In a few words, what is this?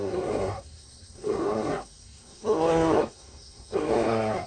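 animal roar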